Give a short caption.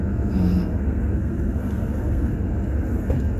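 Steady low rumble of a car heard from inside its cabin.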